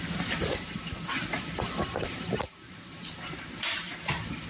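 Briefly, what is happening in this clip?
Cardboard box rustling and scraping, with scattered sharp clicks, as a cat shoves its head around inside it, over a steady low hum.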